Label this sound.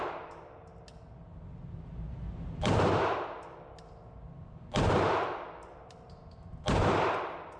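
pistol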